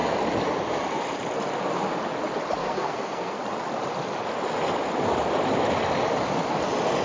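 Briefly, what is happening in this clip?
Sea waves washing against the shore rocks: a steady rushing surf with no pauses.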